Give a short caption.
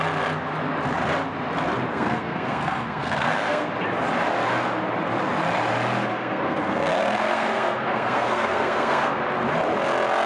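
Monster truck engines revving hard. First comes a high engine note held steady as a truck spins donuts.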